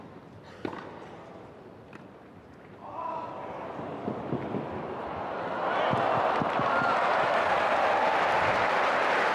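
Tennis ball struck by rackets on a grass court: a sharp serve hit, then two more hits about a second apart. Then the crowd exclaims and breaks into applause and cheering for the winning shot, swelling from about five and a half seconds in.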